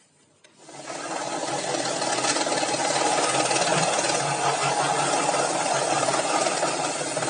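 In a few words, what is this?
belt sander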